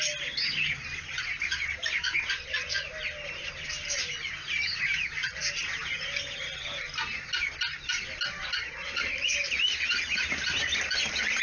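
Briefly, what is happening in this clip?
A large brood of Muscovy ducklings peeping continuously in a dense, high-pitched chorus.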